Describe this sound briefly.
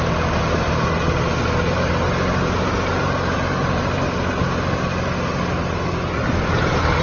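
Diesel engines of two tractors, a Mahindra 255 and a Sonalika DI-740, running steadily under load as one tows the other and its overloaded trolley out of deep mud.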